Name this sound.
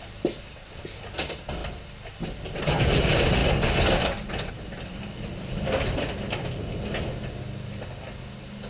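garage door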